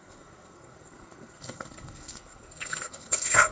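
Soft rustles and small taps of dishware and food being handled, rising in the last second to a few louder scuffs and knocks as a plate is set down on a tray.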